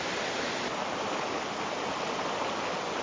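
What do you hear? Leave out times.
Water from a small waterfall rushing and splashing down a rocky cascade, a steady rushing noise whose tone shifts slightly a few times.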